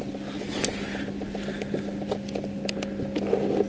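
Steady low hum of running aquarium equipment, with a few faint, scattered ticks and clicks.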